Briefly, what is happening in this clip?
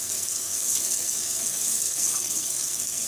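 Melting cheese and milk sizzling in a nonstick frying pan over a gas flame while being stirred with a silicone spatula.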